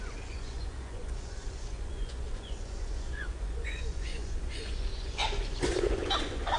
Luttons, UK - pheasants leaving roost ...
pheasants leaving roost ... dpa 4060s in parabolic to MixPre3 ... bird calls ... crow ... robin ... wren ... blackbird ... treecreeper ... red-legged partridge ... redwing ...
Malton, UK, 25 November 2020